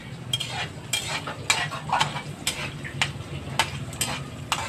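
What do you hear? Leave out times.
Metal spatula clinking and scraping against a wok-style pan as chopped onion is stirred and sizzles in hot oil, with repeated sharp clinks at irregular intervals over a steady low hum.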